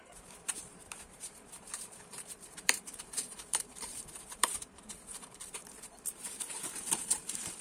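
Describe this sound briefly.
Cardboard mailer and plastic packaging rustling and crinkling as a parcel is unwrapped by hand, with a run of sharp crackles and rips.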